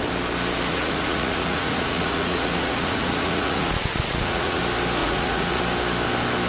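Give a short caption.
Static hiss on an analog FPV video receiver's audio channel while the link from the plane is weak.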